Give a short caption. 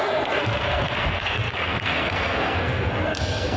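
Indistinct voices and chatter of players in a large sports hall during a stoppage in a basketball game, over a steady low rumble, with a few sharp knocks of a basketball bouncing on the wooden court.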